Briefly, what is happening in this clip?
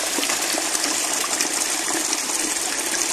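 Running water trickling steadily, like a small stream, with two brief cuts to silence.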